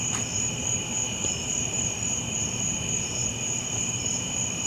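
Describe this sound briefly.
Night chorus of insects, steady high trilling at two pitches, the higher one faintly pulsing.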